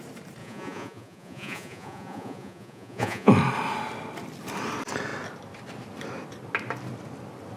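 Hand tools prying and scraping at a Monarch lathe's grease-caked clutch bearing housing: scattered metal clicks and scrapes. About three and a half seconds in comes one loud sudden sound that falls in pitch and trails off over a second or so.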